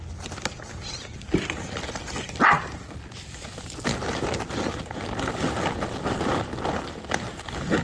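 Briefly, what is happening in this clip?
Australian Shepherd puppies, five weeks old, vocalizing in play with a run of short, low growly barks.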